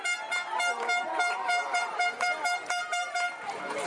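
A horn sounding one long steady tone for about three and a half seconds to celebrate a touchdown, with shouting voices underneath.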